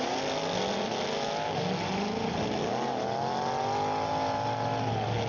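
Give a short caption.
Demolition derby car engines revving hard, several at once, their pitch climbing and dropping again and again as the cars accelerate and back off.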